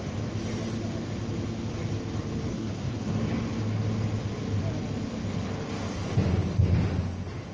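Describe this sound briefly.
Injection moulding machine running through its cycle: a loud, steady machine hum and hiss.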